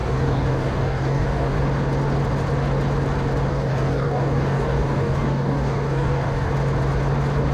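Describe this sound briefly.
Valmet 65 tractor's diesel engine running steadily under load while it tows a fertilizer spreader across the field.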